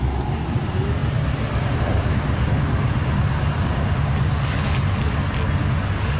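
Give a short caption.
Mercedes-AMG S63 Cabriolet's twin-turbo V8 running with a steady, deep low rumble, mixed with street traffic.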